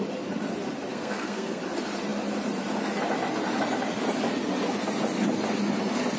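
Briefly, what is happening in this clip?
Running noise of a moving passenger train, heard from an open coach door: wheels clattering over rail joints and points.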